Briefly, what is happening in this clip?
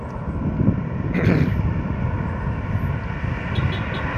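A car approaching and passing close by on a paved road.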